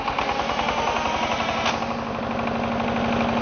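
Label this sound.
diesel engine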